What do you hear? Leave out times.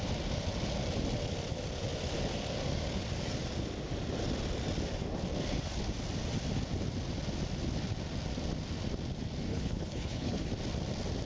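Steady rush of wind over an action camera's microphone, mixed with the rumble of speed-trike wheels rolling on asphalt at downhill speed.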